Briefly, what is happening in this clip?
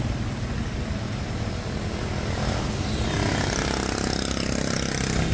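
City street traffic heard from a moving cyclo: a steady low rumble.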